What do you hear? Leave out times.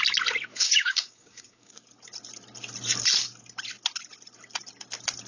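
Budgerigar bathing in a flower-topped pet water fountain: irregular splashes and wing-flutters in the water, with the fountain's dripping trickle underneath.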